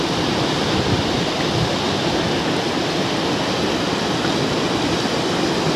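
Steady rushing of river water: a constant, even noise with no separate events.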